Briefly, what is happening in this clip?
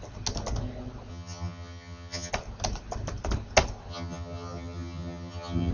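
Typing on a computer keyboard: irregular, quick key clicks in short runs throughout.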